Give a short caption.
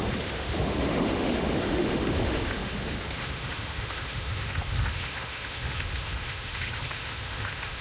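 Steady rain with thunder rumbling.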